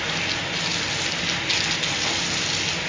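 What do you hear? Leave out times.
Kitchen faucet running into a sink while a glass pot lid and a metal wire rack are rinsed under it, with scattered clinks and knocks as the pieces are handled.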